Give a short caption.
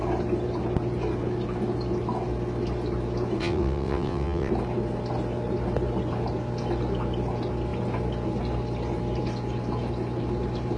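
Aquarium water running and trickling over a steady low motor hum, with scattered small drips and ticks.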